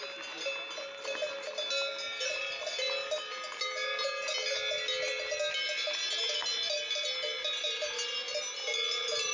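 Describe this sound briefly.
Many cowbells ringing on a herd of grazing cows, overlapping clanks and rings at many different pitches.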